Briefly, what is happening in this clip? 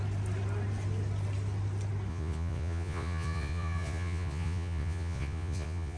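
Shop background with a strong steady low hum and faint distant noise.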